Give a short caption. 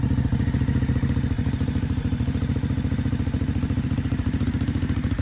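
Ducati Hypermotard's V-twin idling steadily through an aftermarket SC-Project exhaust, with an even, rapid beat.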